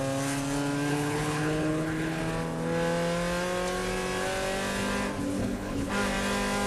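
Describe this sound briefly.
Spec Miata's four-cylinder race engine heard from inside the cockpit under hard acceleration.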